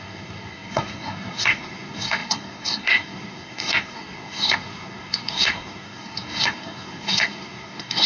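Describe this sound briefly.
Small kitchen knife slicing garlic cloves on a wooden cutting board.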